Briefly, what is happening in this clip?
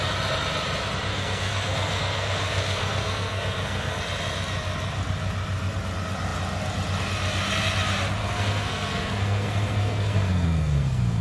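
Kubota PRO688Q combine harvester's diesel engine running steadily.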